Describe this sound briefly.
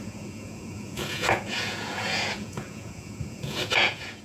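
Kitchen knife cutting food into strips on a cutting board.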